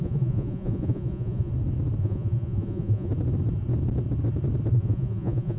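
A steady, loud low rumble with a noisy hiss over it, and no bird call standing out.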